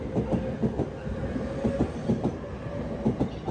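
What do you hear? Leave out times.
JR East E231-500 series commuter train pulling out and speeding up. Its electric traction motors whine, slowly rising in pitch, over a rapid clatter of wheels on the rails.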